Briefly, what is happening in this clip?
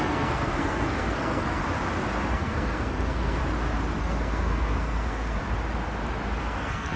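City street traffic: a steady wash of car tyres and engines on a busy boulevard.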